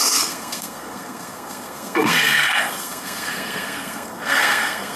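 A person's breathing close to the microphone: three short breaths about two seconds apart, the middle one the loudest, a sigh with a low falling voice in it.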